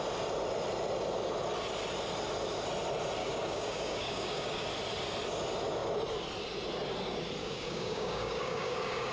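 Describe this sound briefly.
Sandblast nozzle stripping paint off stone: a loud, steady rush of compressed air and grit.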